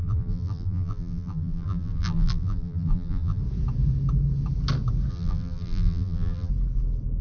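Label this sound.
car engine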